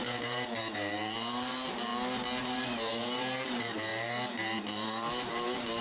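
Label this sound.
motorcycle engine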